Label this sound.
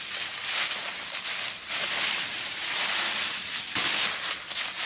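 plants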